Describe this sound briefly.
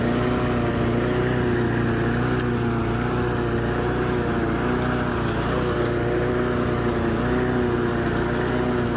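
Briggs & Stratton pressure-washer engine on a homemade walk-behind mower running steadily while mowing grass, its pitch wavering slightly.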